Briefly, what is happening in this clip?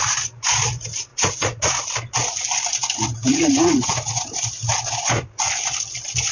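Aluminium foil crinkling and crackling as it is pressed and folded by hand over a flan mold.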